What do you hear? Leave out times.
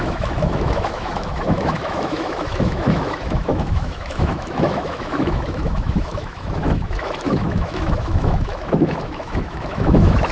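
Wind buffeting the microphone and water rushing along the hull of a 1985 Hobie Holder 14 under sail, a steady rumbling hiss. Scattered clicks and knocks come through at intervals.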